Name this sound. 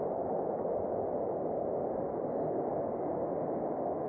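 traffic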